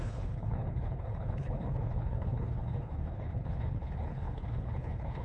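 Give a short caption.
Diesel semi-truck engine running.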